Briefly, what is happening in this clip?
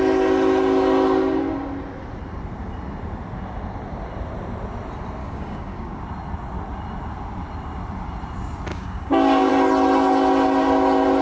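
CSX diesel freight locomotive's air horn sounding a multi-note chord in the grade-crossing pattern: two long blasts, a short one and a final long one.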